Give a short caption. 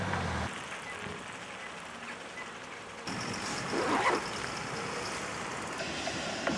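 Street noise at tram stops in several short cuts.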